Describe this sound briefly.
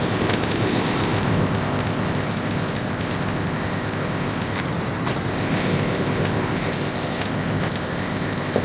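Steady crackling hiss of a burning street-light pole throwing a shower of sparks.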